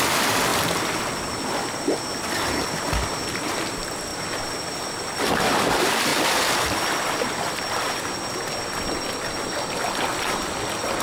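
Rushing river water, a steady noisy wash that surges suddenly louder at the start and again about five and a half seconds in.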